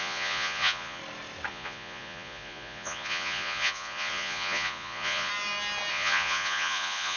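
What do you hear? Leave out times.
Hand-held electric power saw cutting teak beams.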